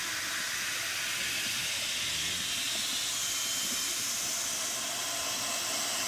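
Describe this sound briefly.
Water flowing through the drain of a fire-sprinkler deluge valve while the drain valve is slowly closed.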